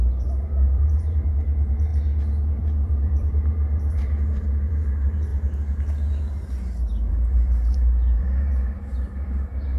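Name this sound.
rumble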